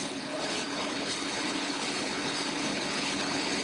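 A steady mechanical running noise with one low, even hum through it, like a motor or engine running close by.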